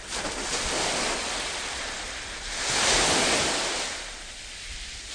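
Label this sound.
sea waves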